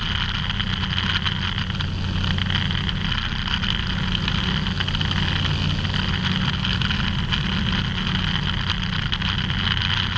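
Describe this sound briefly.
Ultralight aircraft engine and propeller running steadily in flight, a constant low drone, heard inside the cockpit with airflow noise.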